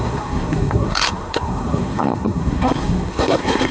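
Footsteps crunching in snow: five or six short crunches, roughly one every half second, over a low steady rumble.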